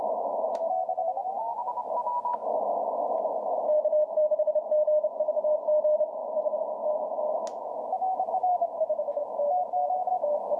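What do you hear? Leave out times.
Morse code (CW) signal of the 3D2EU DXpedition station received on the 30-metre amateur band: a keyed tone near 600 Hz over the receiver's band hiss. A few times other tones slide in pitch as the receiver is tuned across the band.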